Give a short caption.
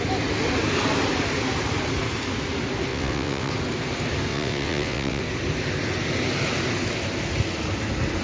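Steady wash of small waves on a sandy seashore, mixed with wind rumbling on the phone's microphone.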